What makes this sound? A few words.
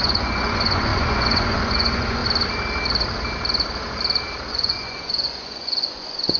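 crickets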